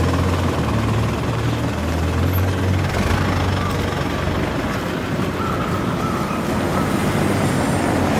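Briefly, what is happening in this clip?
City street traffic din.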